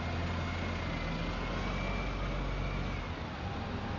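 Red London double-decker bus with its diesel engine running as it drives along a city street, giving a low, steady engine note over street traffic noise.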